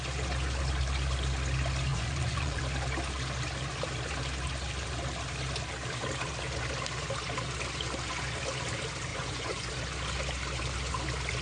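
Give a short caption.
A small stream of water trickling down a rock crevice into a shallow pool, splashing and bubbling steadily over a low rumble.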